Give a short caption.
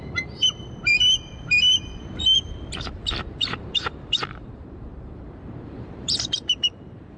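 Bald eagle calling in high, thin piping notes.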